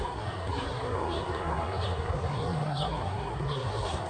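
A bird chirping over and over: short, high, falling notes about once a second, over a steady low outdoor rumble.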